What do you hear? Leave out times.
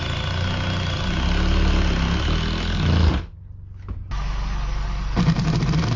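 Power driver driving screws into a wooden door header.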